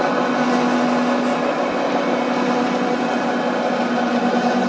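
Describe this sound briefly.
Engine of the lift carrying the camera running steadily.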